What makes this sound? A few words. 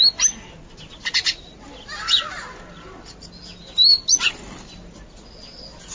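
canary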